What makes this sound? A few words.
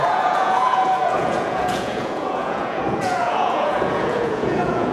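wrestling ring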